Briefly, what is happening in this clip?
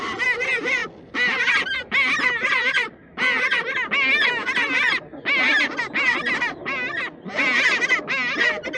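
Penguins calling.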